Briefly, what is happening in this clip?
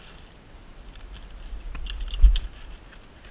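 Zip-line trolley pulleys running along a steel cable, a high whirring whine.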